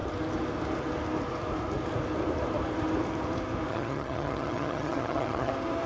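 Bicycle rolling fast on a wet paved path: steady tyre and wind rush with a faint hum whose pitch creeps slightly upward.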